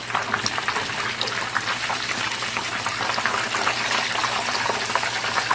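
Breaded mozzarella cheese sticks deep-frying in a pot of hot oil: a steady, dense crackle of many small pops and bubbling.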